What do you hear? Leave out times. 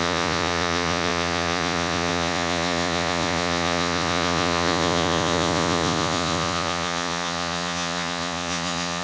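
Peugeot 206 petrol engine idling steadily, freshly fitted and on a test run at normal running temperature, with its electric radiator cooling fan running.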